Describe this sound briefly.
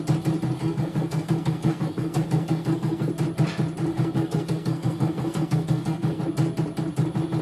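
CNY E900 computerized embroidery machine stitching a design, its needle running in a rapid, even rhythm as the hoop is driven around. It is running again after having been dead.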